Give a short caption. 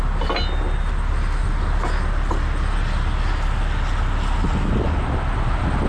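Peterbilt 389X rotator tow truck's diesel engine running steadily with a low rumble while its hydraulic wheel-lift is positioned.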